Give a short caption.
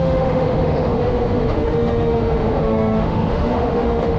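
Vehicle engines on the move: a steady engine drone that drifts slowly in pitch, with superbike engines revving up and down alongside a few times.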